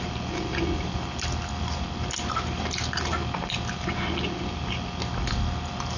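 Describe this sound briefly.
A person chewing fries close to the microphone.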